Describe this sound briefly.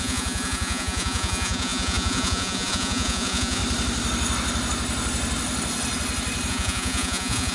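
Vertical band sawmill running steadily while its blade saws through soft albasia (sengon) logs. A high hiss rises with each cut and stops sharply between passes, several times over.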